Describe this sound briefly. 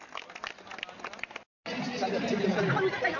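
A group of boys chattering and talking over one another, outdoors.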